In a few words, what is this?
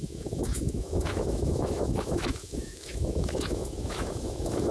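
footsteps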